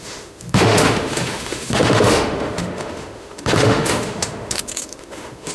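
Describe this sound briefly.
Gunfire in a firefight.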